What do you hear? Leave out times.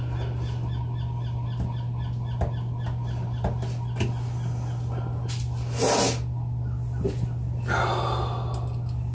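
Small clicks and scrapes of hands and a screw working at a plastic charge-controller housing, over a steady low hum.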